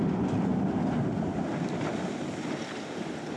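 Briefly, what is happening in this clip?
Tamar-class lifeboat launching down its slipway.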